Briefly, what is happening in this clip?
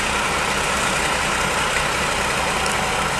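Maybach V12 diesel engines of a V200 diesel-hydraulic locomotive running steadily at idle while standing.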